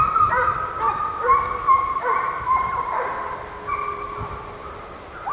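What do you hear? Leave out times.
Russian hounds baying on a hare's trail: several voices overlap in short and drawn-out cries.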